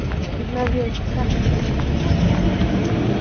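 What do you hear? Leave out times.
Busy outdoor street ambience: indistinct voices of passers-by and vehicle noise.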